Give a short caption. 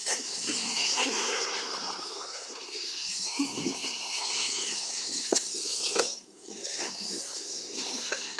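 N gauge model train running on its track.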